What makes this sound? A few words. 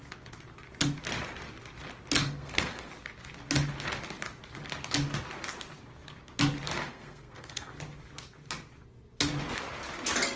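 shower curtain rings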